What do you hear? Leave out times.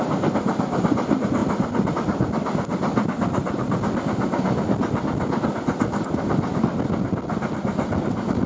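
A steam-hauled train running, heard from a carriage window: a steady rumble and clatter of the carriage wheels on the rails.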